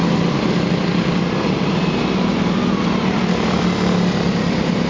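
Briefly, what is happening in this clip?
Quarter midget race cars' small engines buzzing steadily as they lap the track, the pitch wavering slightly as cars pass.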